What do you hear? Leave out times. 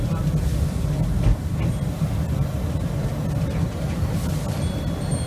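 Steady low rumble of a slow-moving steam-hauled excursion train, heard from the open coach coupled behind the tender of Class 8620 steam locomotive No. 8630, with people's voices faint in the background.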